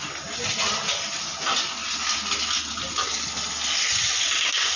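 Egg frying in hot oil in a pan, a steady sizzle that grows louder about four seconds in, with a few sharp clicks of a utensil or the pan being handled.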